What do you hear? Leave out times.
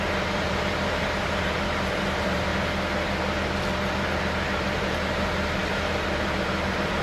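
An engine running steadily: a constant low drone with an even hiss over it.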